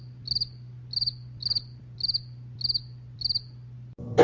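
Cricket chirping: short trilled chirps repeating at an even pace of a little under two a second, over a faint low hum. It cuts off about four seconds in.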